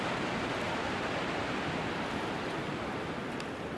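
Rushing mountain river tumbling over rocks: a steady rush of white water that slowly grows fainter.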